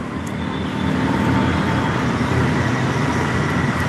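Steady rush of road vehicle noise, swelling slightly about a second in and then holding even.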